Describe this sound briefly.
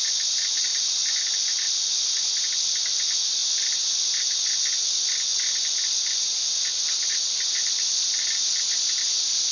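Cicada singing.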